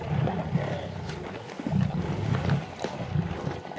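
Several lions growling in low, repeated bouts while they feed together on a zebra foal carcass, competing for the meat. A few sharp cracks sound among the growls.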